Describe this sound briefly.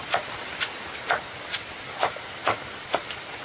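Steady rain falling.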